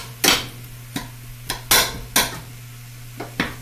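A cooking utensil knocking and scraping against a skillet as food is stirred: sharp clinks at uneven intervals, roughly two a second.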